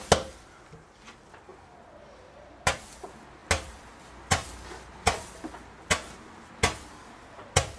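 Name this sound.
firework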